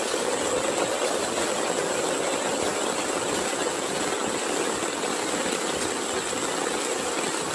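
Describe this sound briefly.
Heavy rain falling steadily on grass and leaves, a dense continuous hiss. A thin, steady high tone sits above it.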